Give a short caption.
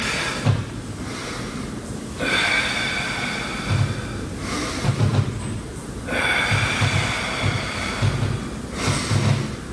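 A man's forceful breathing during a Pilates abdominal exercise: several strong breaths in and out in a slow, uneven rhythm.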